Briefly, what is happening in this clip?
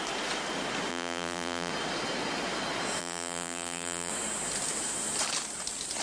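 Tropical forest ambience.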